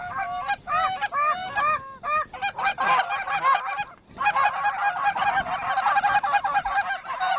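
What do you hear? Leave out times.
Canada goose honking and clucking, with many loud calls overlapping almost without pause and a few brief breaks.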